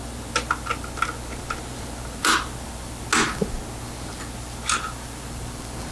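Small clicks and taps of hands handling wires at a plastic screw-terminal strip, with two sharp clicks about two and a half and three and a half seconds in, and a lighter one near five seconds.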